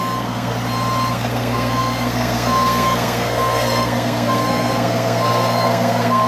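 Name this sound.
excavator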